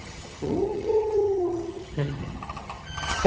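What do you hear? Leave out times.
A drawn-out vocal sound that rises and falls.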